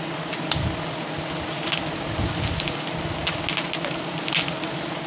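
A swarm of wild honeybees around their cliff combs, humming steadily, with scattered sharp clicks and crackles.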